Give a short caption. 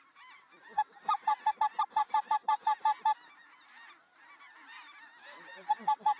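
Large flocks of snow geese calling constantly overhead in a dense, high-pitched chatter of many honks. Much louder, close honks stand out: two single ones early.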